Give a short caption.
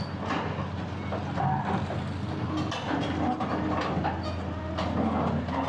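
Steel tracks of a Hitachi Zaxis excavator clanking and knocking irregularly as it crawls up onto a truck's deck, over the steady run of its diesel engine.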